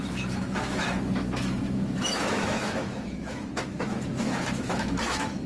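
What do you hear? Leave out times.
Excavator's diesel engine and hydraulics running steadily under load while its hydraulic demolition shear bites into and drags through a pile of scrap metal roo bars (bull bars). Several bouts of metal crunching and scraping rise over the engine hum.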